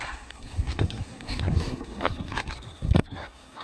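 Sneakers stepping, pivoting and scuffing on asphalt in quick, irregular footfalls during the footwork of a Baguazhang form, with one heavier footfall about three seconds in.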